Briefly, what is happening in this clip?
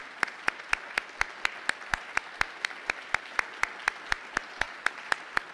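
Audience applauding steadily.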